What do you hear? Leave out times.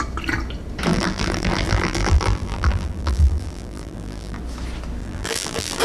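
Liquid poured through a stainless-steel funnel into a bottle, running and splashing as the bottle fills, among knocks and clinks of things being handled.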